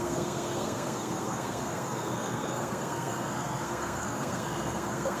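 Woodland ambience with a steady, high-pitched insect chorus trilling without a break.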